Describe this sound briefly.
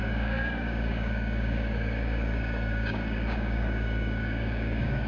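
Kubota BX24 sub-compact tractor's three-cylinder diesel engine running steadily under throttle as the tractor is driven.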